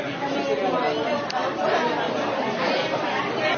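Indistinct chatter of several people talking at once, overlapping voices with no single clear speaker.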